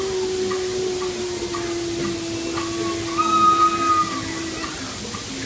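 A long, steady animal cry held on one low pitch, stopping about four and a half seconds in, with a brief higher note over it near the middle. A soft, even ticking runs beneath it, about two ticks a second.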